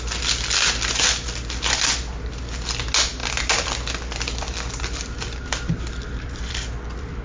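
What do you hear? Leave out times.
Foil wrappers of 2021 Upper Deck Skybox Metal Universe Champions trading-card packs crinkling and tearing as packs are ripped open one after another. The crackling comes in spells with short lulls between them.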